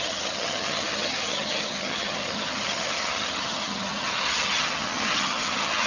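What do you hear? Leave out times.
Turbocharged diesel engine of an International Harvester pulling tractor revving up slowly under load.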